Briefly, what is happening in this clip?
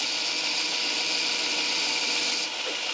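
Belt grinder running with its abrasive belt grinding a wooden knife handle to shape: a steady motor hum under the hiss of the belt rubbing the wood.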